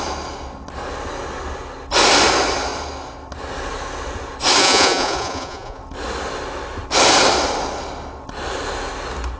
Sound effects > Human sounds and actions
Someone breathing through a respirator.